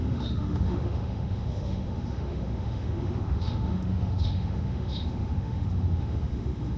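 Birds chirping: short high chirps every second or so over a low steady rumble.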